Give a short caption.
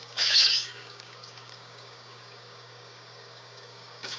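Bath water splashing as a toddler plays in the tub.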